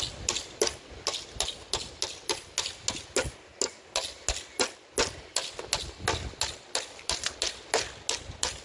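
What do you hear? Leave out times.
A hammer cracking hazelnuts one after another as they sit in the hollows of a wooden board.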